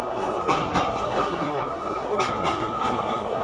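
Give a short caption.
Express passenger train running at speed, heard from inside a coach: a steady rumble of wheels on rail with a few clicks of the wheels passing over rail joints.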